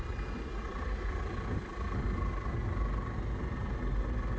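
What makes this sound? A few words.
electric car motor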